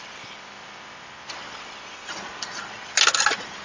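Mostly quiet inside a car, then about three seconds in a short burst of clicks and rustling from a phone being handled and moved, with another click just before the end.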